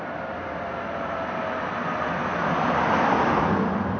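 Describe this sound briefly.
A car passes close by.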